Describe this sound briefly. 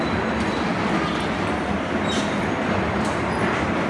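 Electric bumper cars running on a dodgem floor: a steady loud rumbling noise, with scattered sharp clacks and a few short high squeaks.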